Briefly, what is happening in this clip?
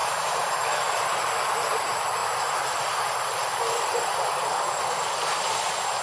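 Steady insect chorus in forest, an even hiss with a thin, unchanging high whine running through it.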